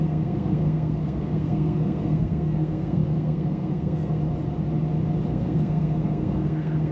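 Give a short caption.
Steady cabin hum of an Airbus A320 standing with its CFM56-5B engines at idle: an even drone with a constant low tone beneath it.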